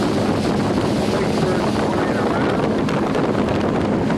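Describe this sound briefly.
Motorboat engine running steadily underway, a constant drone with one held pitch, mixed with wind buffeting the microphone.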